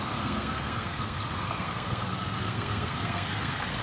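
Steady street noise of traffic on a rain-wet road: a low engine rumble under an even hiss of tyres and rain.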